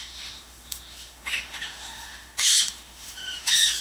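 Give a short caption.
Sulphur-crested cockatoo squawking.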